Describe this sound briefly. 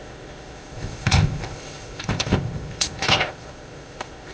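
Knocks and clatter of things being handled and set down on a workbench: about ten sharp knocks in irregular groups.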